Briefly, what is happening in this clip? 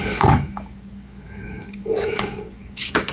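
Utility knife slitting the paper seal band on a small cardboard trading-card box.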